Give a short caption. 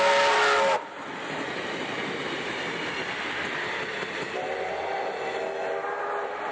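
D3 639, a Victorian Railways D3-class 4-6-0 steam locomotive, running at speed with its train, its noise swelling as it comes closer. Its whistle sounds two long blasts.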